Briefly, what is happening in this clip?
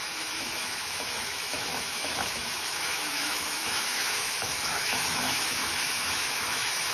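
Chopped onions and tomatoes sizzling as they fry in a metal kadai, a steady hiss.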